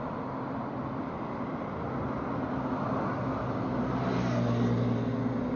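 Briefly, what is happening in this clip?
Diesel dump trucks driving past one after another in city traffic, their engines running with tyre and road noise. The sound swells as each truck goes by.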